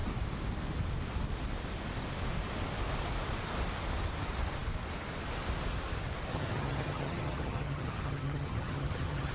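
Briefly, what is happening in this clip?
Sea surf: rows of waves breaking and washing up a sandy beach in a continuous rushing wash, with wind buffeting the microphone as a steady low rumble underneath.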